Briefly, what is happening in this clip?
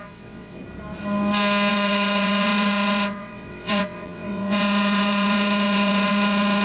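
Replica Pacific Electric Red Car streetcar's horn sounding the grade-crossing signal, long, long, short, long, at one steady pitch.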